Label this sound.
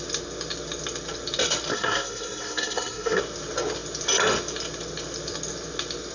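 frying pan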